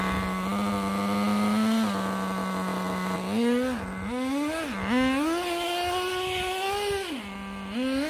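Small nitro glow engine of an HSP 94102 1/10 RC touring car idling steadily, then revving up four times as the car is driven off. The third rev is held for about two and a half seconds, and each time the engine drops back to idle.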